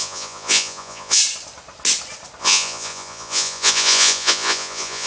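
Four sharp wooden clicks about two-thirds of a second apart as thin bamboo sticks are handled and knocked together, followed by soft rustling in dry leaves near the end.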